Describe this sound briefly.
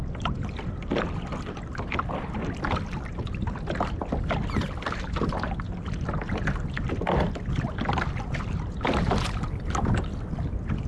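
Irregular knocks and clatter on a fishing kayak over a steady low rumble.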